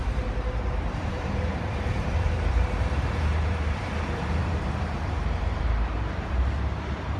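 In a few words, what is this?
ambient noise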